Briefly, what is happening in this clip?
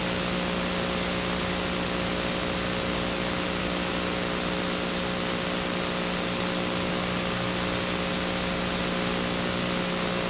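Steady electrical mains hum with hiss, held at a constant level, with no game sounds on the audio track.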